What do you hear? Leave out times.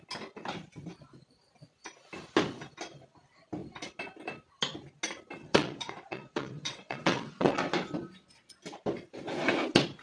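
Irregular metallic clinks, knocks and scrapes from a power tiller's cooling fan assembly being dismantled by hand: the fan housing shifted on a wooden bench and the nut, washers and pulley coming off the fan shaft and being set down.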